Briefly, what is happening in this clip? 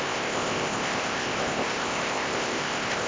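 A fast mountain stream rushing steadily over boulders as white water.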